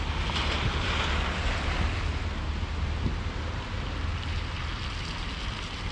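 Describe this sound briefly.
Traffic on a wet, slushy road.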